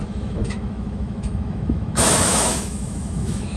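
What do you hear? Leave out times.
Steady low rumble of idling diesel trucks with scattered clicks.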